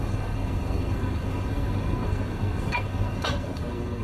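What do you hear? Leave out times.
Steel cleaver knocking on a wooden chopping block.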